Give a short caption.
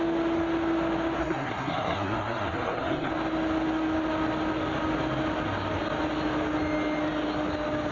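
Large metal spinning lathe running with a big polished metal dish turning on it: a steady hum over a broad mechanical noise, the hum's pitch falling slightly.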